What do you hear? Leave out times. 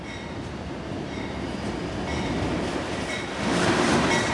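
Norfolk Southern diesel locomotive's air horn sounding a short blast.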